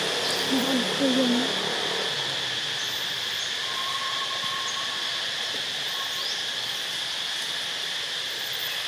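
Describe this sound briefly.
Steady, high-pitched drone of insects, holding two even tones throughout.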